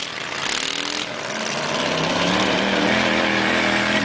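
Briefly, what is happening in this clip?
Engines of modified racing lawn mowers running hard, their pitch rising and falling as the riders rev up and back off through the turns, with two short lulls in the engine sound.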